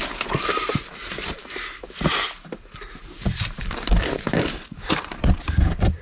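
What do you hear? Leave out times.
Scrambling on steep rock: scattered, irregular knocks and scrapes of boots, hands and a GoPro selfie pole against the rock.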